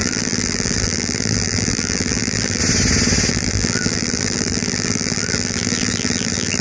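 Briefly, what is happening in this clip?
Steady low mechanical hum, like an engine running.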